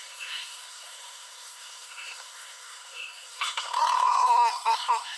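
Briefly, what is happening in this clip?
Aviary birds calling.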